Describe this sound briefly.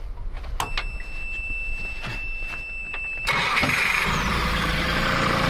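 Electric-start outboard motor on an inflatable dinghy being restarted with the key.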